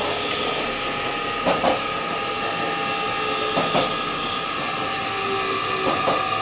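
A JR Kyushu 817 series electric train running at speed, heard from inside its rear cab. Pairs of clacks from the wheels crossing rail joints come about every two seconds over a steady whine and rumble.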